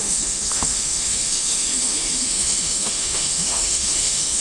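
A faint, steady high-pitched hiss with a few soft ticks scattered through it.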